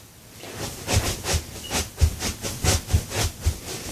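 Feet in socks stamping and landing on a carpeted floor during energetic dancing: a quick, uneven run of about a dozen soft thuds, starting about a second in.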